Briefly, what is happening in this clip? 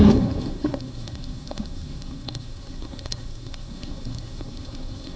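Antique cannon firing.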